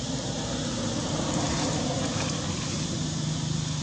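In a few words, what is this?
vehicle engine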